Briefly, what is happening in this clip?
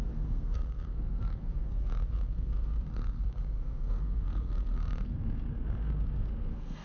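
Steady low rumble of a car driving on a town road, tyre and engine noise heard inside the cabin.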